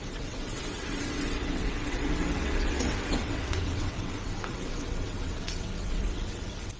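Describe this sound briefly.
Dosa batter sizzling steadily on a hot iron dosa tawa as prawn masala is spooned on top, with a few light clicks of a steel spoon.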